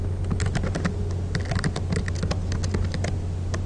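Typing on a computer keyboard: quick, irregular key clicks, over a steady low hum.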